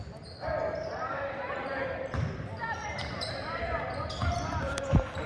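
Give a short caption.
Live high-school basketball game in a gymnasium: a basketball dribbled on the hardwood floor, with players' and spectators' voices calling out throughout, echoing in the hall.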